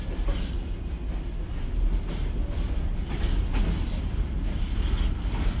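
Freight train of hopper wagons rolling slowly through a rail yard: a steady low rumble with irregular clacks of the wheels over rail joints and points.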